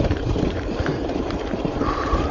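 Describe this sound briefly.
Wind rushing over the microphone and bicycle tyres running on asphalt while riding, a steady low rumble with a few small clicks scattered through it.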